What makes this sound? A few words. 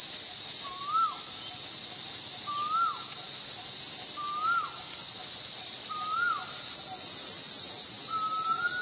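insects and bird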